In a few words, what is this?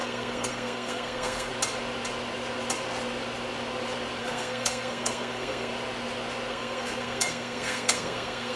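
manicure tools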